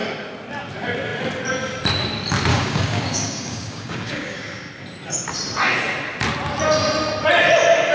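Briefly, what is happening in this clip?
Basketball game in a gymnasium: a basketball bouncing on the hardwood floor among many sharp knocks, with players' voices calling out indistinctly, echoing in the large hall.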